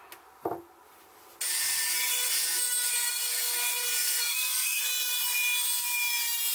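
Dremel rotary tool with a small grinding stone grinding the steel tang of a screwdriver: a steady motor whine over harsh grinding noise, starting abruptly about a second in and running on. A brief knock comes just before it starts.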